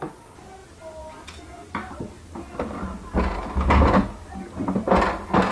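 Plastic housing of a Jura E8 coffee machine being handled and moved: a few single clicks, then louder rattling and knocking of the plastic parts about halfway through and again near the end.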